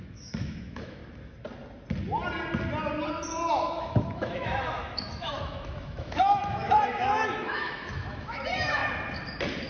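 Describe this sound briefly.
A basketball being dribbled on a hardwood gym floor, short bounces echoing in a large gym, with voices calling out over them throughout.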